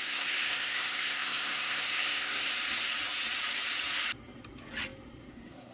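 Marinated pork strips sizzling loudly in a hot pan as they are stirred with wooden chopsticks. The sizzling cuts off abruptly about two-thirds of the way through, leaving a much quieter hiss with two faint clicks.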